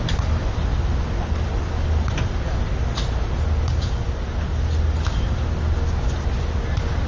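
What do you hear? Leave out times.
Beach volleyball rally: the ball slapping sharply off players' hands and forearms, about six separate hits at irregular intervals over steady low background noise.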